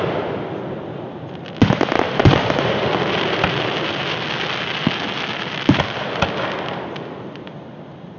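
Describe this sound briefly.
Aerial fireworks shells bursting.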